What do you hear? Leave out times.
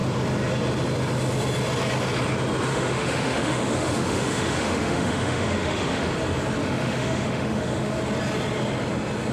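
Double-stack container freight train rolling past at close range, a steady loud rumble of steel wheels running on the rails.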